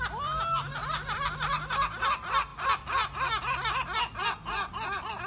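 Two large gulls giving their laughing long call, a fast run of loud yelping notes about five or six a second that peaks in the middle and tapers off near the end.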